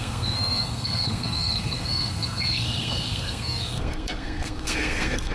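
A bird singing a string of short, quick, up-and-down whistled notes, about two a second, over a low steady outdoor rumble. About three and a half seconds in this gives way to closer sounds: a couple of sharp knocks and scuffing as bare hands grip and shift on the concrete wall of a silo.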